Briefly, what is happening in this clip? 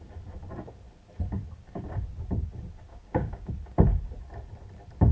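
Irregular knocks and bumps on a kayak, with handling noise in between.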